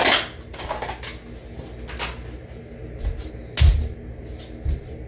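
Handling noises from a plastic Tupperware food container: a sharp rattling burst just after the start and a few light knocks, then one dull, heavy thump about three and a half seconds in.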